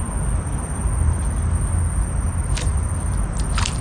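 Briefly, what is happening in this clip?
Outdoor riverbank ambience.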